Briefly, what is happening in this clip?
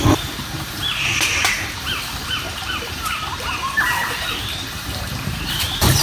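Birds chirping.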